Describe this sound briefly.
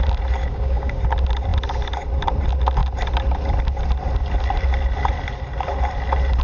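Mountain bike riding along a rough forest trail.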